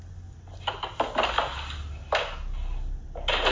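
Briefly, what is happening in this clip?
A low steady hum.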